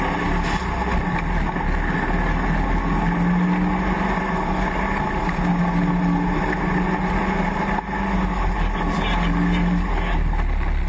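Land Rover off-road racer's V8 engine running hard as it drives a muddy course, its note swelling and easing in turn. A brief rush of noise comes near the end.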